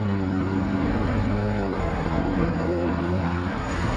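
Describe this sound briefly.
Road traffic.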